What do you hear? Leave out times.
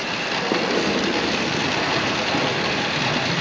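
Track bicycles running on the wooden boards of a velodrome.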